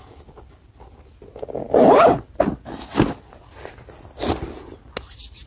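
Backpack zipper pulled in a few short strokes, the loudest about two seconds in. Near the end, palms rubbed briskly together, about six strokes a second.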